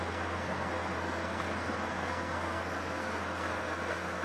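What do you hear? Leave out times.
Art's Way Top-Spread bale spreader running on a loader, its rotor shredding a bale and throwing straw while the loader's engine runs under load: a loud, steady mechanical din with a constant hum.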